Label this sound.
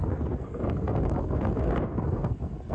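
wind noise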